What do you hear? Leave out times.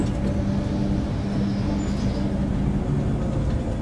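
MAN Lion's City CNG city bus running as it drives, heard from inside near the driver: a steady low engine hum.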